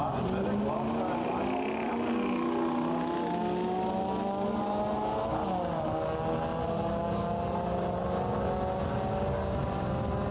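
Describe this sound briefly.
Drag-racing cars accelerating hard down an eighth-mile strip.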